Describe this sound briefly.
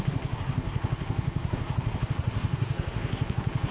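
Vehicle engines running as a slow line of cars creeps past, a steady low throb that never lets up.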